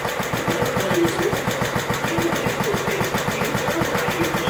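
John Deere LT155's 15 hp Kohler Command single-cylinder engine running with a fast, even firing beat, brought back to life after three years of sitting unused.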